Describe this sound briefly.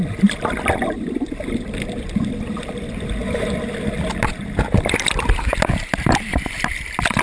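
Underwater water noise heard through a GoPro's waterproof dive housing while snorkelling.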